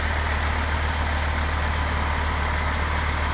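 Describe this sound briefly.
Semi truck's diesel engine running near idle as the tractor slowly pulls a heavy lowboy trailer forward, a steady low rumble with a thin whine on top.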